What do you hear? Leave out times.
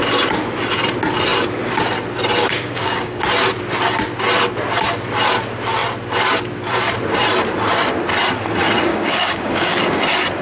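Hand saw cutting through a wooden branch.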